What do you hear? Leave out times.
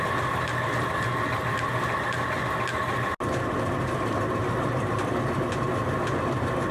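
Small stationary engine running steadily, driving a belt-and-flywheel grinding machine, with a steady whine from the machinery over the engine's hum.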